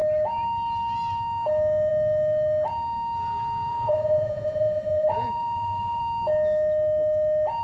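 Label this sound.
crossing alarm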